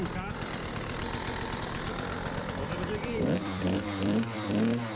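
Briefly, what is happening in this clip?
KTM SX 85's small single-cylinder two-stroke engine running.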